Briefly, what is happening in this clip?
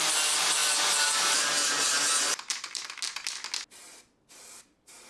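A Ford Transit Connect's turbo-diesel engine running.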